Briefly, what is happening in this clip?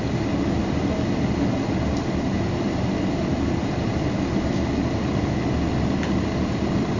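Steady low background hum of the treatment room.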